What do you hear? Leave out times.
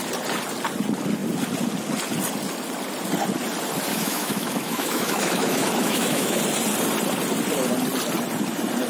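Sea waves washing against the rocks of a breakwater, with wind buffeting the microphone.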